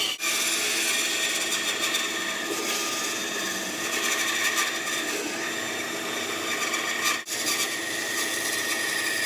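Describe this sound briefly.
Band saw running and cutting through a wooden board along a curved outline, a loud steady whine with the buzz of the blade in the wood, in several stretches with brief breaks.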